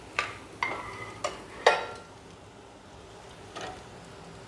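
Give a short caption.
Spatula clicking and scraping against a nonstick frying pan of sizzling onion-tomato masala.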